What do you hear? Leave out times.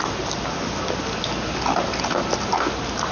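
A dog crunching and chewing pieces of dog biscuit picked up off a carpet, in irregular crunches with a few louder ones scattered through.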